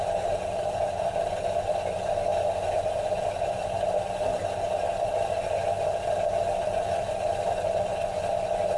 Nowieczek, Nowieczek, Polska - well pump
water flowing through a pump in a well. (roland r-07)